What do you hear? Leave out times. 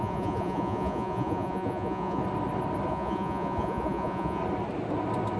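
Inside a 2017 MCI J4500 coach cruising at highway speed: the steady drone of its Detroit Diesel DD13 inline-six diesel and Allison B500 automatic transmission, with road noise and a high whine that climbs slowly in pitch as the coach gains speed.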